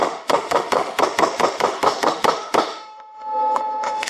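Semi-automatic pistol fired in a fast string of about fourteen shots, roughly five a second, with steel plate targets clanging and ringing as they are hit. The string stops about three seconds in, followed by a steady ringing tone with a few light clicks.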